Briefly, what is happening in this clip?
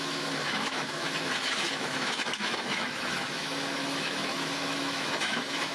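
A mini excavator's diesel engine runs steadily, its drone shifting slightly as the hydraulics work. Scattered sharp clanks and knocks come over it.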